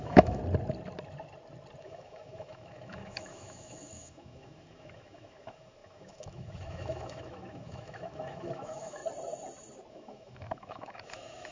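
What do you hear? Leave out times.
Scuba diver breathing through a regulator underwater.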